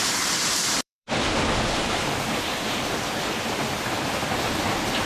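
Underground waterfall in a limestone cave, a steady loud rush of water falling straight down. The sound cuts out for a moment about a second in, then comes back deeper and fuller.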